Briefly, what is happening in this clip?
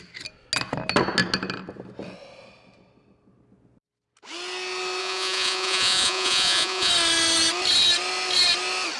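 A few sharp taps and knocks on a screw head.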